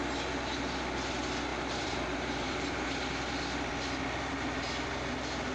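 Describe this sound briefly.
L&T Komatsu PC71 hydraulic excavator's diesel engine running steadily as the machine drives up onto a truck bed.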